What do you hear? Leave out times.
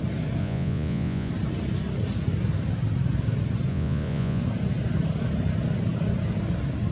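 Steady low rumbling background noise that does not change, with no distinct animal calls standing out.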